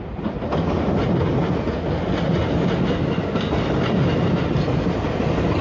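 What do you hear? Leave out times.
JR West 223-series electric train passing close by. Its wheels clatter over the rail joints.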